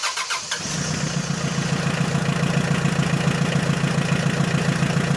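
A Mitsubishi 4D56 four-cylinder diesel is cranked by its starter for about a second, catches, and runs at a steady idle. It runs with a pulsing knock typical of a diesel started on lighter fluid sprayed into the intake.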